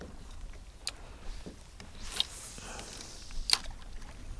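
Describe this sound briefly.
Kayak on open water.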